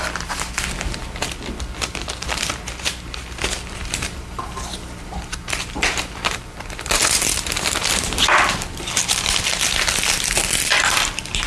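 Plastic specimen bag and paper-and-plastic wrappers crinkling and rustling as gloved hands handle them, with the bag's seal being pressed shut. The rustling grows busier and louder past the middle, with one sharp loud crackle.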